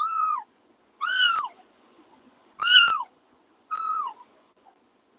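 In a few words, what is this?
kitten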